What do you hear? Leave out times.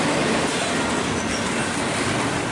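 Double-stack container well cars of a freight train rolling past: steady wheel-on-rail roar and clatter.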